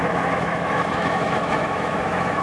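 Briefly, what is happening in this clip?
Tractor-powered wheat thresher running steadily while threshing, its drum and fan driven by the tractor's engine: a loud, even mechanical drone.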